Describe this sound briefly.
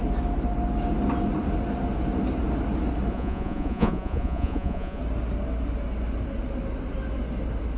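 Inside a Tokyo Metro 02 series subway car on the move: a steady rumble of wheels on rail under a motor whine that slides slowly down in pitch as the train slows.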